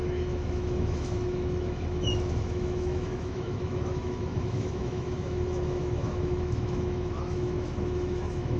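Passenger train running along the line, heard from inside the carriage: a steady rolling rumble with a constant hum over it and a brief click near the end.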